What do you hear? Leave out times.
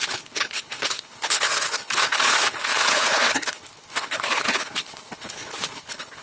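Rag scrubbing and wiping the intake port face of an engine's cylinder head by hand: an irregular rubbing and scratching in uneven strokes, with a few sharp clicks.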